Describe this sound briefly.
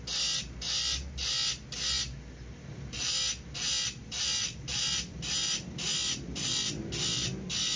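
A hand file rasping across the teeth of a hand saw to sharpen them.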